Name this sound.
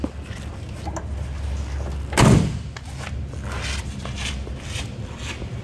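car door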